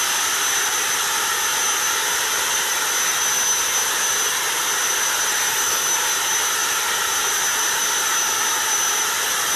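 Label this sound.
leaf blower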